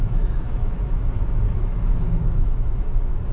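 Steady road noise inside a Tesla electric car's cabin while driving on a wet road: a low rumble with a fainter hiss from the tyres on the wet pavement.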